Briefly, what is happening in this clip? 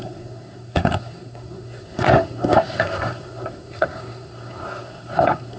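Irregular knocks, taps and light scraping from a wall clock being handled against the wall.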